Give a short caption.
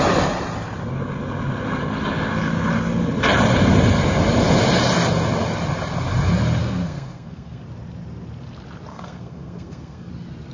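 Turbocharged Toyota 4Runner's 5VZ-FE V6 revving up and down as the truck drives through deep mud and water holes, with mud and water splashing.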